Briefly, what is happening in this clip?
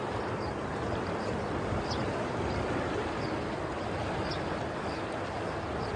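Steady rushing water noise, an underwater aquarium ambience with bubbles.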